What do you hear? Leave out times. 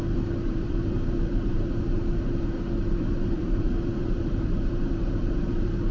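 Boeing 777-300ER cabin noise on descent: a steady rumbling jet and airflow noise.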